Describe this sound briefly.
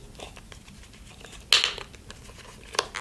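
Plastic caps being pried off PAPR filter cartridges.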